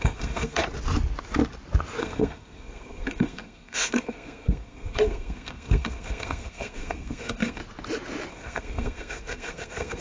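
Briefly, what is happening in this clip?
Handling noise from cleaning the plastic parts of a Dyson V10 Animal stick vacuum.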